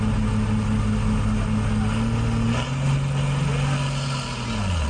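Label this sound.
tractor engine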